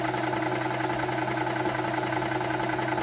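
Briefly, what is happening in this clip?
Wolf 300-bar high-pressure air compressor and its cooling fan running steadily while filling an air rifle, a constant mechanical drone that holds the same pitch and level throughout.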